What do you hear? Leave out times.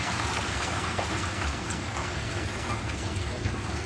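Chicken wings frying in a commercial deep fryer.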